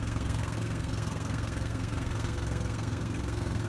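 Fishing boat's engine running steadily, with a constant hiss over it from the water spray jetting from the boat's side to draw tuna to the surface.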